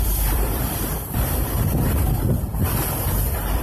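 Wind buffeting the microphone aboard a moving boat, a gusty low rumble over the steady rush of the sea.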